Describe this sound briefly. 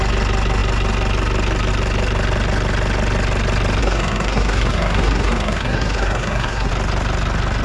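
Mahindra pickup's diesel engine idling steadily, running again on its first start after years of standing unused.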